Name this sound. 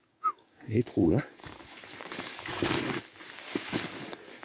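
footsteps in snow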